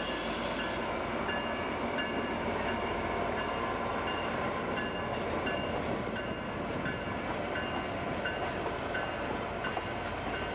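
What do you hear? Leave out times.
Two EMD F40PH diesel locomotives lead a passenger train past, engines running steadily.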